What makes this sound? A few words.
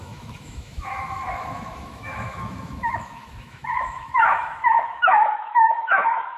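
dog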